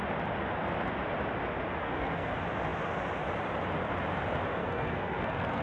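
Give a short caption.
SpaceX Merlin 1D Vacuum rocket engine firing on a test stand: a steady, loud, unbroken rumbling rush of exhaust noise with no pauses.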